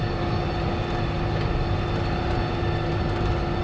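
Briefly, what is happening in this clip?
A John Deere tractor running steadily under load while pulling a PTO-driven manure spreader, with a constant machine whine over the engine rumble.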